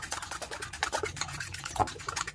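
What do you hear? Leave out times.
Eggs being cracked into a bowl, with scattered taps and clicks of shell.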